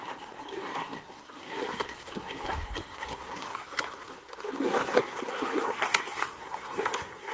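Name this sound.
water splashing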